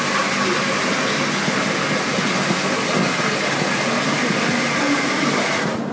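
Steady, loud hiss that cuts off abruptly about five and a half seconds in, followed by a few short knocks.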